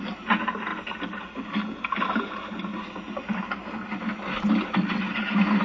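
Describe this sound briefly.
Hand oyster tongs being worked from a small boat: irregular knocking and clattering of the wooden shafts and tong head against the boat, with water sloshing.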